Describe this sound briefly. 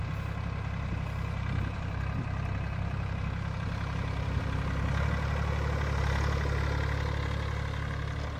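Everun ERE18 1.8-ton mini excavator's diesel engine running steadily while the boom and bucket are worked and the upper structure slews.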